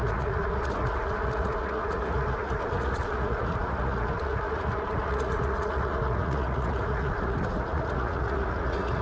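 Steady wind and road rumble on a moving camera while riding, with a faint steady hum underneath.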